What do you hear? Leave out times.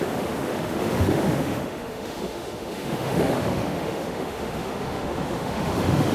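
Ocean surf.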